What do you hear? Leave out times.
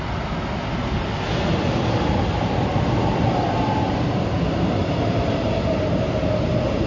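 Electric metro train passing close by: a steady rumble of wheels on the rails with an electric whine that falls slowly in pitch.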